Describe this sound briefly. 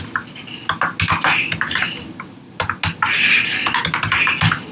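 Computer keyboard typing: fast runs of key clicks in bursts, broken by short pauses.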